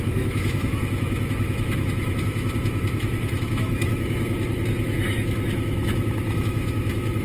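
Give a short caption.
Antonov An-2's nine-cylinder radial engine running steadily, heard from inside the aircraft's cabin.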